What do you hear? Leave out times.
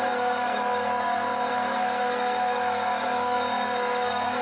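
Rack of screw compressors running with a steady hum made of several held tones, some of them pulsing slowly and evenly.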